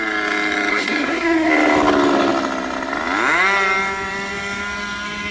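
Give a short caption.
Model-aircraft glow engine (a YS 45 in a pusher RC F-16) whining in flight, growing louder as the plane makes a low pass.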